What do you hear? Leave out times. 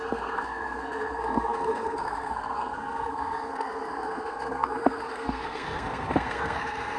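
Small battery-powered ride-on toy motorcycle running, its electric motor giving a steady whine.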